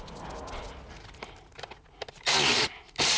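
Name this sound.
electric ratchet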